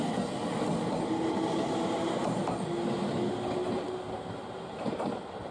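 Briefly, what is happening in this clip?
701-series electric train pulling away past the platform: wheels clicking over the rail joints, and the traction motor whine rising in pitch as the train gathers speed.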